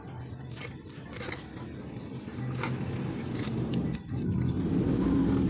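Light clicks and taps of screws and metal parts being handled as a spin-dryer motor is reassembled by hand. From about halfway, a low rumble of unclear source swells and becomes the loudest sound.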